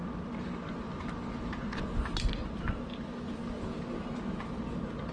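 Hard plastic parts of a backpack sprayer clicking as a small cover is fitted onto the pump-handle fitting: one sharp click about two seconds in, with a few fainter clicks around it. A steady low hum runs underneath.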